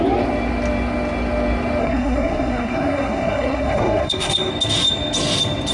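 TM-26120G centre lathe turning the Caterpillar D10 cylinder rod slowly at 70 RPM, a steady machine hum. From about four seconds in, a 12 mm button insert cuts into the steel near the rod eye with a high, steady squeal and rapid scraping pulses.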